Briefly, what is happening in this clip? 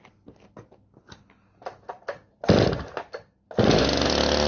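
Stihl MS311 59 cc two-stroke chainsaw being pull-started on half choke.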